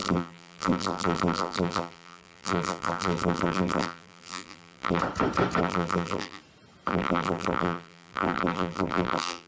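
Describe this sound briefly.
Onion being finely minced with a knife on a cutting board.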